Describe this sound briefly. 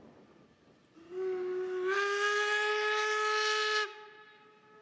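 Steam locomotive whistle: a hiss of steam.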